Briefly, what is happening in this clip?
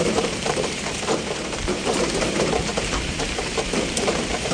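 Steady rain falling, with many separate drops ticking through an even hiss of rainfall.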